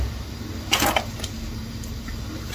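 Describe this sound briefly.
Handling noises on a wooden desk as a wooden pen tray is moved aside and a notepad and fountain pen are laid down: a few scattered knocks and thumps.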